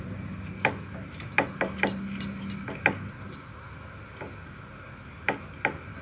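Aftermarket clutch housing on a Yamaha RX-King rocked by hand, giving about seven short, sharp metallic clicks in irregular groups as it knocks back and forth in its play: the housing sits loose with too much clearance. Crickets chirp steadily behind.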